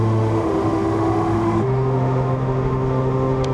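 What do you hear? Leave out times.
Johnson Fast Strike V6 two-stroke outboard running at speed, pushing a bass boat across open water, the engine note steady.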